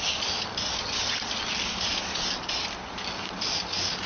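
Aerosol can of self-etching primer hissing in short, repeated bursts as it is sprayed onto a motorcycle wheel's spokes.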